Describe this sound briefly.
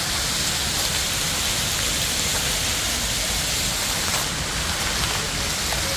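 Steady rush and hiss of fountain water falling and splashing, with a low rumble underneath.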